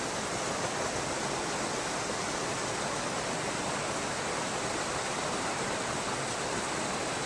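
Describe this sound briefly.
Waterfall rushing: a loud, steady wash of falling water.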